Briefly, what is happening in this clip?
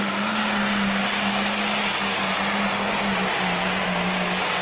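A pro stock pulling tractor's diesel engine idles.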